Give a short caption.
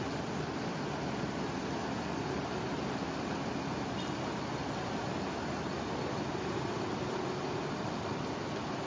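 Diesel engine of a Mercedes-Benz intercity coach running steadily as the bus manoeuvres slowly across a bus terminal yard.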